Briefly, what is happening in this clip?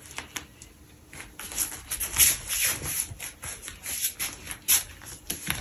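Dry rustling and scraping in a run of short scratchy bursts.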